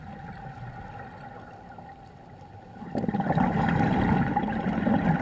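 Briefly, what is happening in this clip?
Scuba diver breathing through a regulator underwater.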